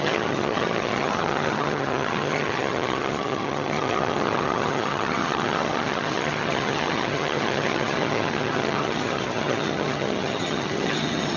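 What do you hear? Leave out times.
Freight train tank cars rolling past close by.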